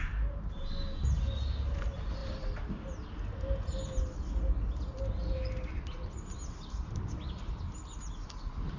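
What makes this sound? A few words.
songbird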